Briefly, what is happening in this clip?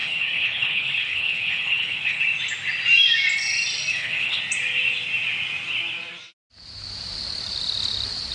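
Nature ambience in separate cuts. It opens with low bubbling water.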